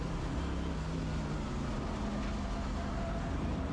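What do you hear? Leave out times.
Fox Body Mustang road-race car's engine under hard acceleration on track. It is first heard from trackside, rising in pitch.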